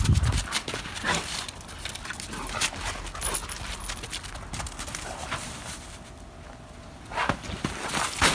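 Irregular footfalls crunching in snow as a Dogo Argentino runs about, with a quieter spell about five and a half to six and a half seconds in.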